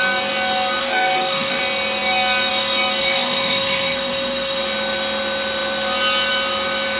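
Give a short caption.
CNC router's spindle whining steadily as its bit facing-cuts across the top of a redwood board, over the steady noise of the dust-collection vacuum, which is louder than the machine itself.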